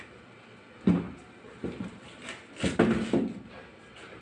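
Knocks and clatter of hard plastic battery-cabinet panels being handled: one loud hollow knock about a second in, then a few lighter ones and a quick cluster of clacks around three seconds in.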